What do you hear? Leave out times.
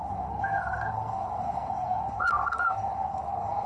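Male spotted dove giving its three-note 'kuk 3' coo, a lure call for hunting, in four bouts of five or six notes.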